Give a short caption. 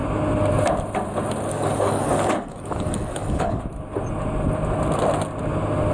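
A tracked John Deere-style forestry harvester's diesel engine and hydraulics running steadily while its processing head grips, feeds and cuts pine stems.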